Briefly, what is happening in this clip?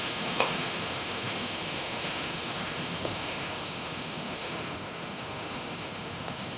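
Goat liver masala with yogurt sizzling in a metal kadai while a wooden spatula stirs it.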